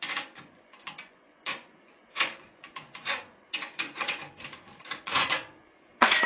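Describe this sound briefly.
Irregular metallic clicks and knocks as a nut and bolt and steel brackets under an industrial sewing machine table are handled and fitted.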